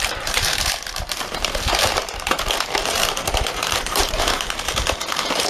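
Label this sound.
plastic packaging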